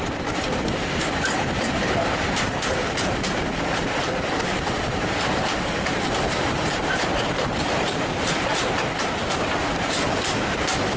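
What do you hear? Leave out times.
Heritage railway coaches running on jointed track, heard from an open carriage window: a steady rumble with the wheels clicking over rail joints.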